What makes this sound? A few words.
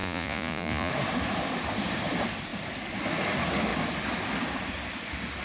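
surf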